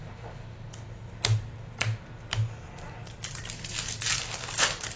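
Three sharp taps about half a second apart, then a Topps Chrome foil card pack wrapper crinkling and tearing as it is ripped open.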